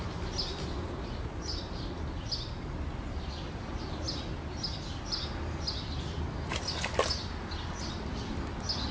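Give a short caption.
Small birds chirping in short, repeated calls over a steady low outdoor rumble.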